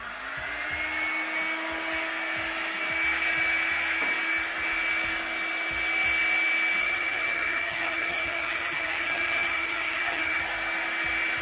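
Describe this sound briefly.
Revlon One-Step hair dryer brush switched on.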